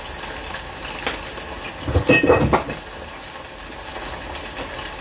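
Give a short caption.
Pork ribs frying in a saucepan of bubbling oil: a steady sizzle, broken by a few short sharp clicks and knocks.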